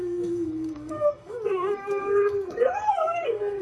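Borzoi howling in long, drawn-out calls. A first steady note sinks slightly in pitch, then several longer notes waver up and down.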